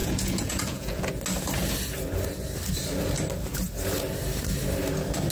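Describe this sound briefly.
Light, irregular metallic clicks and taps from a lathe as a shaft in the chuck is turned by hand and checked with a dial indicator, over a low steady hum.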